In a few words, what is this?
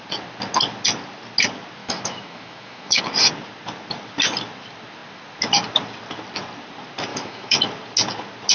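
eating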